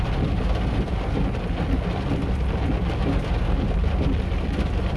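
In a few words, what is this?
rain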